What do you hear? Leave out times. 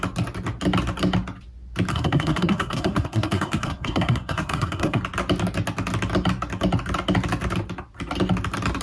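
Fast typing on a mechanical keyboard.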